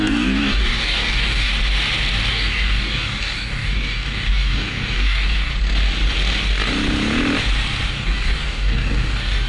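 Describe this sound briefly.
Dirt bike engine running under way on a dirt trail, heard from the rider's helmet camera, with a heavy rumble of wind on the microphone. The revs rise briefly a few times as the throttle is opened.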